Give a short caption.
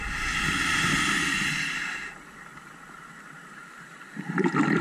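A scuba diver breathing underwater on an open-circuit regulator. Hissing inhalations through the regulator alternate with bubbling exhalations from the exhaust, over about three full breaths, with one pause after the first inhale.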